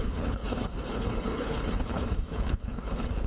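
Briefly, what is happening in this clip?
Steady rush of wind over the microphone, with road and tyre noise from a road bike ridden at speed.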